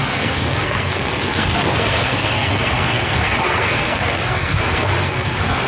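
Wind rushing on the phone's microphone over the wash of the sea at the shore, with a louder gust about two seconds in.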